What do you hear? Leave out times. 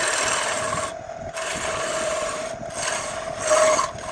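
Wood lathe spinning a wooden blank with a steady hum while a hand-held turning tool cuts into the wood with a rough, rasping scrape.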